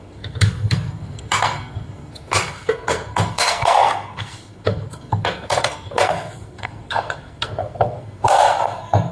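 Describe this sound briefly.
Irregular clicks, knocks and scraping as the casing of a 24 V 150 W SMPS LED driver is pried open with a screwdriver and handled on the bench, with a few longer stretches of scraping and rattling.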